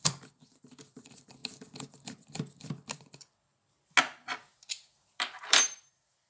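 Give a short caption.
Screwdriver turning out the small screws of a Makita impact driver's plastic housing: runs of rapid small clicks and scraping, broken by short pauses.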